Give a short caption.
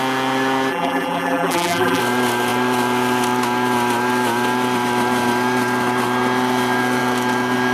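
Husqvarna 125BV blower-vacuum's small two-stroke engine running while it vacuums up dry leaves.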